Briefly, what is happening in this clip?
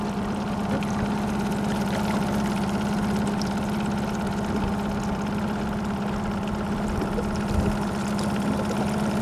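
Small boat's outboard motor running steadily at a constant pitch as the boat moves across the water.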